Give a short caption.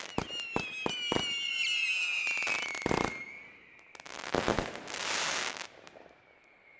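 Pyroland Proud and Loud fireworks battery firing.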